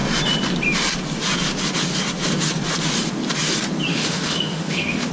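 Shop rag wiping and rubbing over a pickup's rear differential cover, a run of repeated rustling scrapes, the loudest right at the start. Short high chirps come and go among them.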